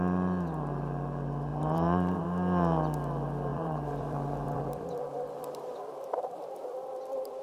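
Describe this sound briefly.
Ambient soundtrack drone.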